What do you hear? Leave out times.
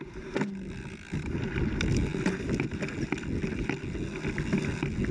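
Mountain bike riding hard down a rough dirt trail, heard from a handlebar-mounted camera: a steady rumble and rattle of tyres and bike over roots and ruts, with many sharp knocks from hits.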